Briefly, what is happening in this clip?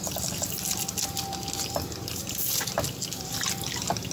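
Water dripping and trickling.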